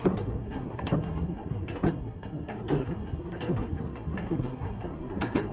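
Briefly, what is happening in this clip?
Ship's anchor windlass letting the anchor chain run out, the links clanking over and over against a rough rumble, with a steady hum running under it.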